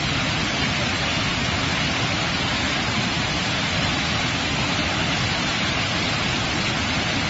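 Waterfall cascading over rock ledges into a pool: a steady, unchanging rushing hiss of falling water.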